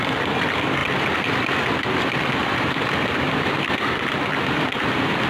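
Wire balloon whisk beating egg and sugar batter by hand in a plastic bowl: a steady wet swishing with many small irregular clicks of the wires against the bowl. The mix is being beaten until the sugar dissolves and the egg foams up.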